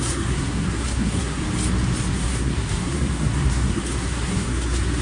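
Steady low room hum, with faint, irregular light scrapes about two or three times a second as a knife separates tilapia skin from the fillet while the skin is pulled.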